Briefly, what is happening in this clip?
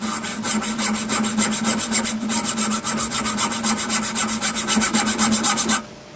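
Thin hand saw blade sawing quickly back and forth through the protruding end of a wooden hammer handle, trimming it flush with the head.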